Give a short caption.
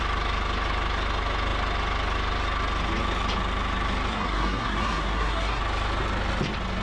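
Farm tractor engine idling steadily.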